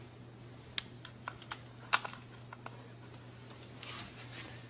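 Light clicks and taps of the small drive-retaining bracket being fitted back into a laptop's drive bay, scattered and irregular, the loudest a little after two seconds in, over a faint steady hum.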